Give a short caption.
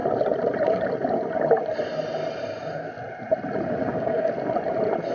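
A diver breathing through a regulator underwater.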